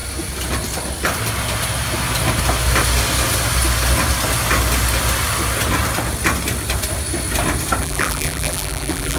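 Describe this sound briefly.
Automatic mist-sprayer and lotion-pump head assembly machine running: a continuous hiss and low hum with a thin high whine, broken by frequent sharp clicks and clacks from its mechanism.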